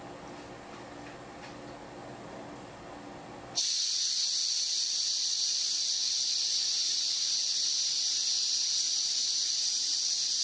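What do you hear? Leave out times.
Compressed air hissing steadily from a dental air-driven instrument.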